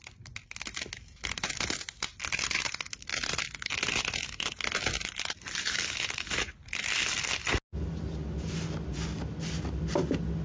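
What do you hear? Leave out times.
Slime being squeezed, pressed and stretched by hand, making a dense run of quick sticky clicks and crackles, from a slime with crunchy bits mixed in among others.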